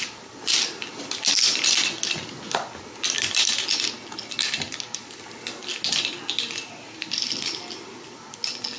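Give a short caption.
Ragdoll kittens at play on a rug with a plastic ball toy on a wand.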